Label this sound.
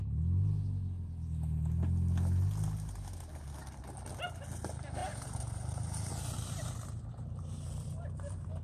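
car engine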